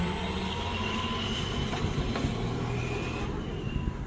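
Vehicle engine running with a steady low hum.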